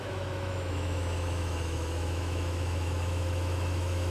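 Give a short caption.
Caterpillar D6R XL bulldozer's diesel engine running steadily under work.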